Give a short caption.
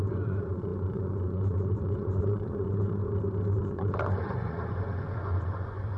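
Steady rumble of wind buffeting and tyre noise on asphalt, picked up by a camera mounted on a moving bicycle.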